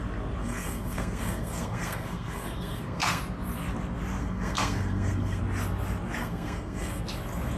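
Whiteboard eraser rubbing across the board in uneven wiping strokes over a low steady hum, with two sharp knocks, the louder about two and a half seconds in and another about four and a half seconds in.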